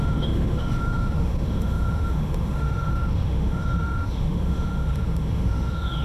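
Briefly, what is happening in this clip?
Outdoor ambience: songbirds calling with descending whistled notes and a quick run of repeated chirps, over a low rumble.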